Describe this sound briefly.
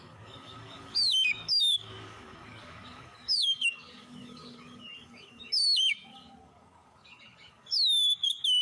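Oriental magpie-robin singing.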